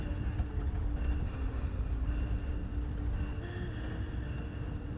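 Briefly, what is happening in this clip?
A motor vehicle running, a continuous low rumble with a steady engine tone that shifts slightly in pitch now and then.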